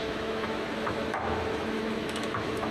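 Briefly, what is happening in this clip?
Light, irregular clicks and clinks of welded cylindrical battery cells and their metal connecting strips knocking against a plastic jig plate as they are lifted out by hand, over a steady electrical hum.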